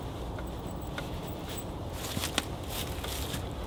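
A few sharp knocks and clacks of pallet wood being handled and fitted into place, over a steady low outdoor rumble.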